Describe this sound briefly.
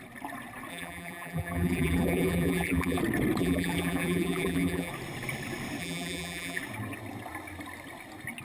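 Scuba diver breathing through a regulator underwater.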